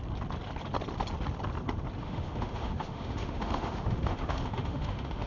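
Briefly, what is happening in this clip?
Mountain bike descending a loose rocky trail: continuous rattling and clattering of the bike and tyres over stones, with many sharp knocks over a low rumble.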